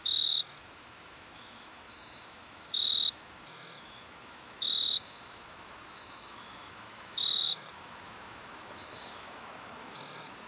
Soundscapes > Nature
Recording of cicadas in shrub near wooded trail beside Earl V. Moore Building at the University of Michigan. Recorded August 30, 2025.